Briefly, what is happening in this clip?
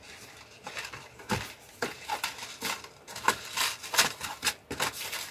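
A white cardboard jewellery box being unfolded and opened by hand.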